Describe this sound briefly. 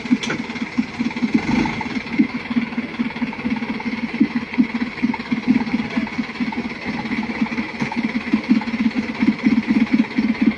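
Mitsubishi light truck's diesel engine labouring at low speed, with a steady rapid clatter and rattle from the loaded truck as it rocks over ruts.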